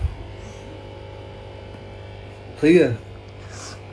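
Steady low electrical mains hum, with a short soft thump just after the start and a brief voice about three seconds in.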